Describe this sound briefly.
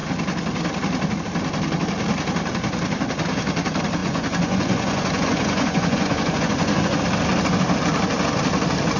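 Massey Ferguson 260 tractor's three-cylinder diesel engine running steadily under load while driving a front-mounted wheat reaper, growing louder as it approaches.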